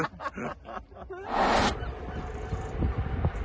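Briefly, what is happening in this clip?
Wind rushing over the microphone of a camera carried on an electric unicycle moving along an asphalt path, mixed with tyre noise.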